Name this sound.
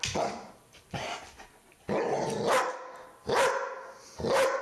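dog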